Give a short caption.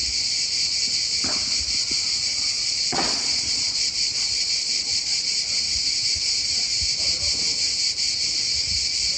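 A steady, high-pitched chorus of insects, with about five sharp knocks of a padel ball in play standing out through it.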